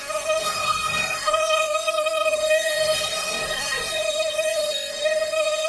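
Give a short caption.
Tornado warning siren holding one steady wailing tone, boosted to the point of harsh clipping distortion and extremely loud.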